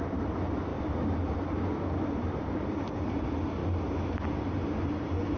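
Cabin noise inside an MTR M-Train, a Metro-Cammell electric multiple unit, running along the track: a steady low rumble of wheels and running gear, with two faint clicks a little after the middle.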